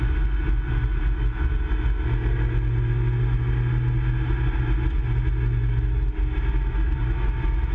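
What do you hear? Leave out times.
Nissan Skyline GT-R KPGC10's S20 2-litre twin-cam straight-six running hard at track speed, heard from inside the cabin, its note falling and rising again with throttle and gear changes.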